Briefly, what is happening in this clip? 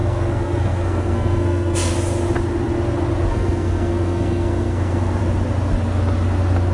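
Diesel train engine idling with a loud, steady low hum and constant drone.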